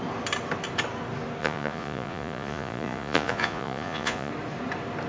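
Screwdriver and small metal carburetor parts clicking and tapping against a Yamaha R6 carburetor bank and its metal tray during reassembly: scattered sharp clicks, bunched about half a second in and again around three to four seconds in, over a steady background hum.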